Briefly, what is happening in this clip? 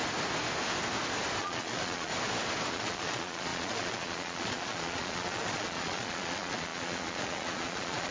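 Steady hiss of rain falling on dense tropical foliage.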